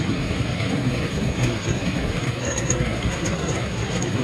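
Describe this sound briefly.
A train of OO gauge model MGR coal hopper wagons rolling steadily along the track: a continuous low rumble of wheels on rail, with light, rapid high ticking running through it.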